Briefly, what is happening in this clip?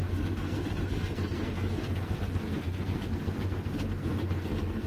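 Moving train's steady rumble and rail noise, heard from on top of the car.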